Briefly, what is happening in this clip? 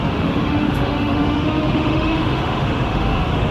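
Swiss Airbus A220's Pratt & Whitney PW1500G geared turbofan engines running at taxi power.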